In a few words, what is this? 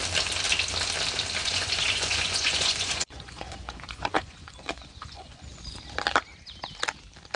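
frying pan; pig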